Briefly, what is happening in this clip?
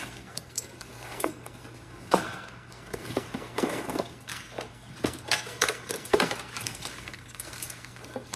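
Irregular clinks, knocks and rustling of firefighters' turnout gear, air-pack harnesses and buckles being handled against a plastic basket litter while a downed firefighter is packaged in it, over a steady low hum.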